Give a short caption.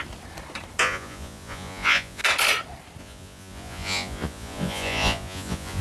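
Scattered light clicks and clinks of small hard objects, about eight of them at uneven intervals.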